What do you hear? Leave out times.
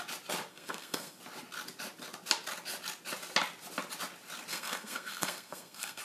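Scissors cutting through printer paper in a series of quick, irregular snips, trimming off the excess strip to leave a square sheet.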